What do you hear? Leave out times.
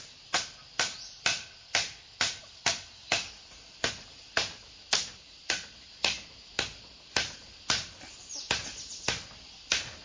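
Wooden club pounding the tops of bamboo fence stakes to drive them into the ground.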